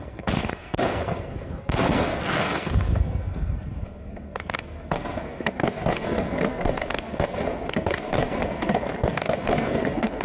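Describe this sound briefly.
Three 20-shot consumer fireworks cakes firing together: a rapid, continuous run of bangs.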